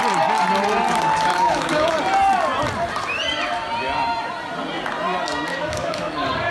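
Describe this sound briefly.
A basketball bouncing on a hardwood gym floor during play, a run of sharp thuds, with spectators' voices throughout.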